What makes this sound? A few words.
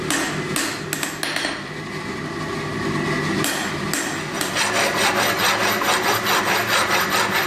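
hammer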